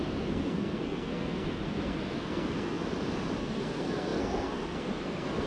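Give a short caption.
Surf: small waves breaking and washing up a sandy beach in a steady wash, with wind rumbling on the microphone.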